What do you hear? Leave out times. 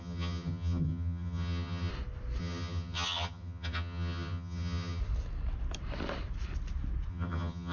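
Hand tools at work on a motorcycle's rear axle nut: scattered metal clicks, clinks and scrapes of sockets and wrenches.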